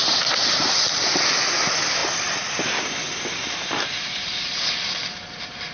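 Lit fuse of a Lesli Sputnik single-shot bomb tube hissing and sputtering as it burns down, with a few small crackles. The hiss fades about five seconds in, just before the shell launches.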